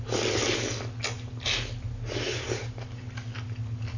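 A person eating mulhoe, Korean cold spicy raw-fish soup with vegetables, close to the microphone: two loud slurps about two seconds apart, with small crunchy chewing clicks between them. A steady low hum runs underneath.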